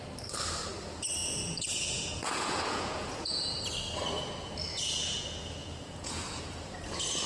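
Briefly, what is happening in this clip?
Badminton rally: rackets striking a shuttlecock again and again at an irregular pace, with short high squeaks of court shoes on the floor between hits.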